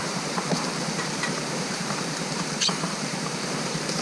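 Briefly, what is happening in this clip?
Steady rain falling, with scattered drops landing as irregular sharp ticks.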